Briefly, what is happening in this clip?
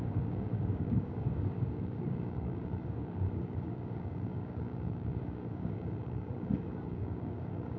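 A passenger train moving along the rails: a steady running noise of wheels and carriages, heard from an open coach doorway.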